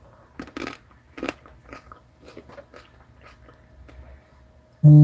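A few faint clicks and crinkles of plastic card cases being handled. Near the end, a phone vibrates in one short, loud buzz as a notification arrives.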